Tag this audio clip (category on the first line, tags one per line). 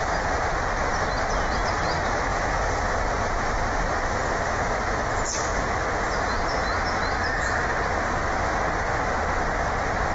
Soundscapes > Nature
raspberry-pi
alice-holt-forest
nature
phenological-recording
natural-soundscape
meadow
field-recording
soundscape